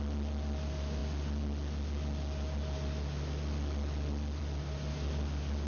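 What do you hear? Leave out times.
A passenger boat's engine drones steadily as a low, even hum, heard from on board while the boat is under way.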